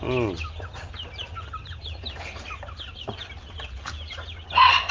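Baby chicks peeping, a steady stream of short, high, falling chirps. Near the end a much louder, harsher chicken call breaks in.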